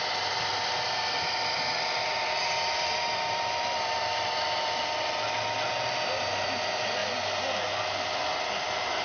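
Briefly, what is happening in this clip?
Radio-controlled 1:14-scale MAN semi-truck driving slowly: a steady mechanical whine from its electric drive and gearing.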